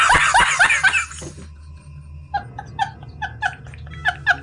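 A man laughing hard in quick loud bursts that die away after about a second and a half. Then quieter, squeaky laughter in short evenly spaced pulses, about four a second.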